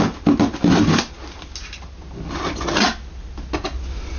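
Knife cutting through packing tape on a cardboard box: three quick, scraping cuts in the first second or so, then another about three seconds in, with cardboard rustling between.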